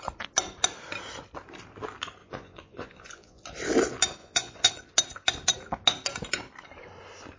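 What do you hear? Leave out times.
Close-up eating sounds: chewing and crunching on pan-fried chicken, with a spoon clinking and scraping against a glass bowl of noodle soup. The sound is a dense run of sharp clicks and crackles.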